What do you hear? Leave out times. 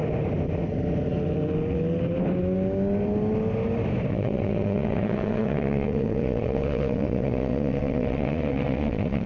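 Sport motorcycle engine heard from the rider's position, over steady wind noise on the microphone. It cruises steadily.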